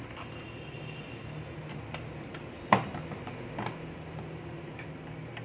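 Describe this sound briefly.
Small clicks and taps of hard 3D-printed plastic parts being handled and pressed together as a seat holder is fitted onto a model tractor chassis.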